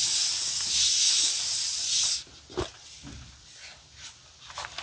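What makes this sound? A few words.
paper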